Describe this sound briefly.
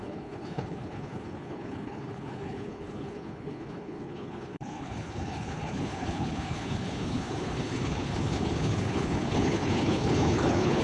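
Buenos Aires Subte Line B metro train in an underground station: a steady hum with a held whining tone.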